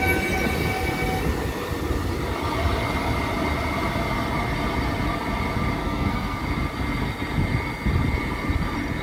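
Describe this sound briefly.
Trenitalia 'Pop' (Alstom Coradia Stream) electric multiple unit running along the platform, with the rumble of its wheels on the track.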